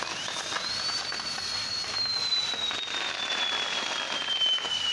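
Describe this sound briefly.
Castillo fireworks tower burning: the steady hiss and crackle of its fountains and spinning pieces.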